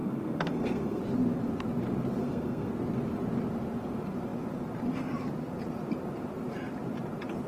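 1998 Honda Accord's 1.8-litre four-cylinder engine idling steadily, heard from inside the cabin as the car rolls slowly forward. A few short, sharp clicks come through over it.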